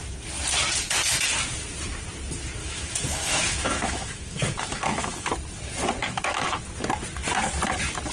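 Scattered clicks and rustles of handling noise close to the microphone, irregular and without any steady rhythm.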